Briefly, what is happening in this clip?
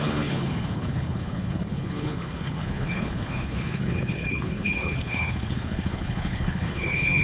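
Vehicle engine running steadily while driving along a road.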